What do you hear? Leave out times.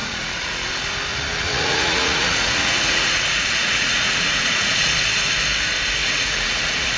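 Motorcycle engine running at riding speed, its revs rising and falling through the bends, under a steady rush of wind on the microphone.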